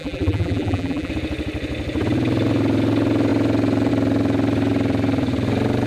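Single-cylinder four-stroke ATV engine idling steadily. It grows louder and fuller about two seconds in.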